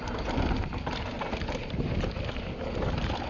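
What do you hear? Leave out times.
Mountain bike riding fast down a rocky dirt singletrack: steady tyre noise on the dirt with frequent knocks and rattles from the bike over rocks and roots, and wind buffeting the camera microphone.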